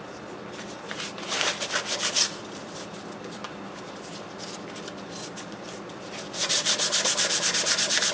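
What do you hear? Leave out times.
Hand sanding of hardened body filler on a metal engine housing with sandpaper wrapped around a wooden block.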